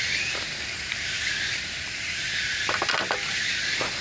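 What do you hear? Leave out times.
Hot liquid poured from a cooking pot into a steel Sierra cup, over a steady hiss.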